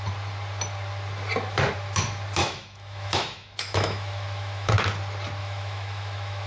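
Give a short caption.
Irregular metal clicks and knocks as circlip pliers and the half shaft's universal joint are handled on a workbench.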